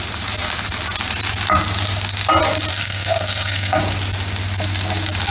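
Okra frying in oil in a nonstick pan, a steady light sizzle and crackle, while a wooden spoon stirs and scoops it, with scattered clicks and scrapes of the spoon against the pan.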